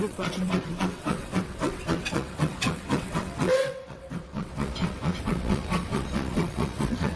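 Puffing Billy's narrow-gauge steam locomotive 8A passing close by, its exhaust chuffing in an even rhythm of about four to five beats a second. A short steam whistle note sounds a little before halfway, rising then holding briefly.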